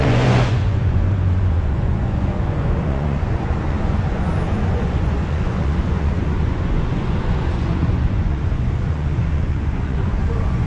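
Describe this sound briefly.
Steady city road traffic: a continuous rumble of engines and tyres.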